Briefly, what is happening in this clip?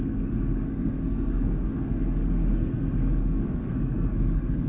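Car driving steadily at road speed, heard from inside the cabin: an even low rumble of road and engine noise.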